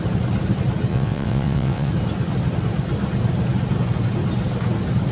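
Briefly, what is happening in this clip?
Steady engine hum and road noise from riding a motorcycle through slow city traffic.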